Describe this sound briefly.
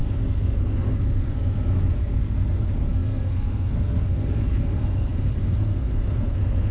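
Claas Lexion 8700 combine harvester running steadily under load while harvesting rice: a constant deep drone of engine and threshing machinery, heard from the cab.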